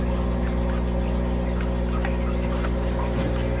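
Aquarium equipment running steadily: a constant low hum with water bubbling faintly underneath.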